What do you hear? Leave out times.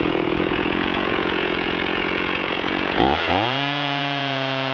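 Stihl 460 Magnum two-stroke chainsaw sawing into the trunk of a hung-up tree. The throttle is opened and let off again and again.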